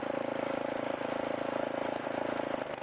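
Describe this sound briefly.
The engine of a Husqvarna DRT900E rear-tine tiller runs steadily under load as the tines churn through sod.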